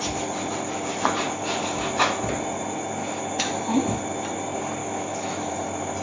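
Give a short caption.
A kitchen knife cutting a mango on a plastic cutting board, with a few light knocks of the blade on the board, over a steady high-pitched background whine.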